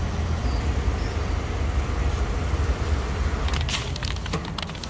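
Low, uneven rumble of city street traffic that eases off near the end. About four seconds in comes a short run of clicks and knocks as a wooden-framed glass door is pushed open.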